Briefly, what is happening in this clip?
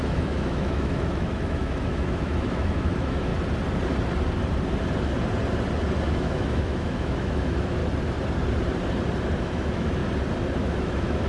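Helibras AS350 B3 Esquilo helicopter in flight, heard from inside the cockpit: the steady drone of its turboshaft engine and main rotor, with a deep rumble underneath.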